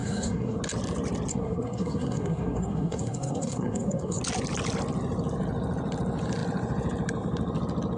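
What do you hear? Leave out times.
A boat's motor running steadily.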